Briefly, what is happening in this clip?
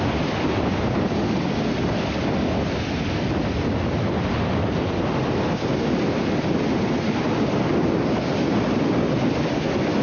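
Force 4 to 5 wind buffeting the microphone in a steady low rumble, with surf breaking on the beach under it.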